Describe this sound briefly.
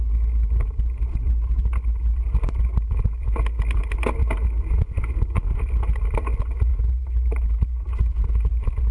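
Mountain bike running fast over a dirt trail: a steady low wind rumble on the microphone, with frequent clicks and rattles as the bike jolts over bumps and roots.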